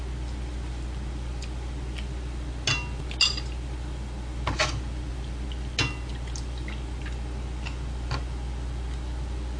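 Metal ladle clinking and scraping against a metal pot and a bowl as stew is ladled out: a few sharp ringing clinks, the loudest about three seconds in, over a steady low hum.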